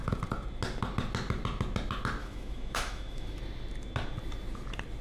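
A hand tapping a spice jar to shake ground ginger into a bowl of sauce: a quick run of light taps for about two seconds, then a few scattered taps.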